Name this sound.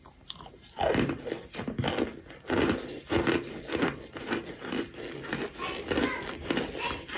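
cornstarch chewing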